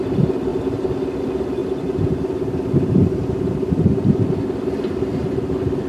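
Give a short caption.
Safari vehicle engines idling steadily.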